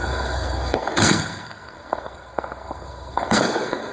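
Consumer aerial fireworks bursting: two sharp bangs in quick succession about a second in, the second the loudest, and another loud bang about three and a half seconds in, with fainter pops and crackle between.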